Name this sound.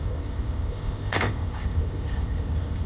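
footsteps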